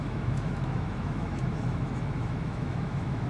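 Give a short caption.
Steady engine and airflow noise heard inside the cabin of a Boeing 777-200 airliner, a deep rumble under a broad hiss.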